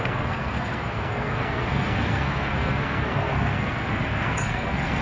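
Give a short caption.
Steady low outdoor background rumble.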